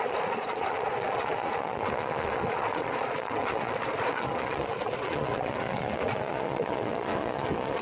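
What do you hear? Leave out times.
Golf cart rolling slowly along a gravel road, tyres crunching on the stones, with a leashed dog panting as it runs alongside.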